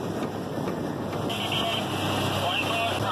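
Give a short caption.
Motorboat engine running at speed. A steady engine drone shifts pitch a few times under loud rushing water and wind.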